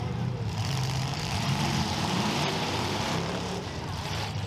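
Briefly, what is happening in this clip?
Demolition derby cars' engines running and revving in a dirt arena, their pitch rising and falling again and again, with voices in the background.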